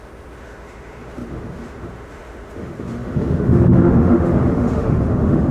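Steady rain, then a long roll of thunder that swells about two and a half seconds in, peaks loudly a moment later and keeps rumbling.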